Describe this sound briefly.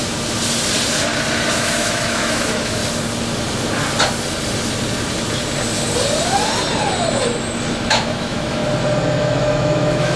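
Factory machinery running.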